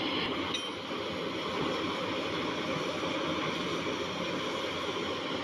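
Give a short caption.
Tata Hitachi EX210 LC Super excavator running hard, its engine and hydraulics working steadily as it tracks across mud.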